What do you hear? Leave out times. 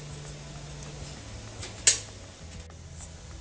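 Clicks and knocks of a Dell OptiPlex 990 desktop's metal case being opened and handled.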